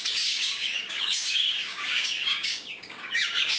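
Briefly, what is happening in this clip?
Mixed indoor flock of pet budgies, canaries and small parrots chattering, chirping and squawking nonstop.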